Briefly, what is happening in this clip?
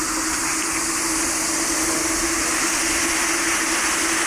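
Japan Airlines Boeing 787-8 Dreamliner's GE GEnx-1B turbofans at low taxi power as it turns onto the runway.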